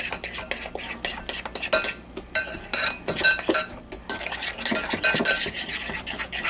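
A spoon stirring a thick slime mixture of glue and shaving cream in a glass bowl, with many irregular scrapes and clicks against the glass.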